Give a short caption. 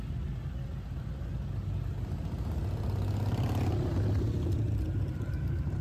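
Motorcycle engines rumbling loudly and steadily.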